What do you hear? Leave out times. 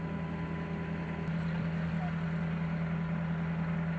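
M109A7 Paladin self-propelled howitzer's diesel engine running at a steady idle, with a deep, even hum.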